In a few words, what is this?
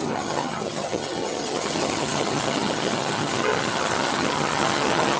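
floodwater splashing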